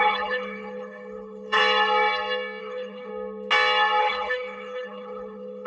église de Therouanne (Pas-de-Calais) - clocher
cloche 2 - volée manuelle
Hauts-de-France, France métropolitaine, France, March 2022